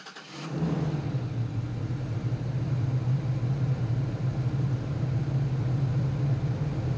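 2021 Toyota Tacoma pickup's engine started remotely with the key fob: a brief starter crank, then it catches and idles steadily.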